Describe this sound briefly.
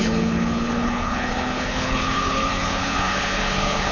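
BMW E30 race car's inline-six engine under hard acceleration, revs climbing.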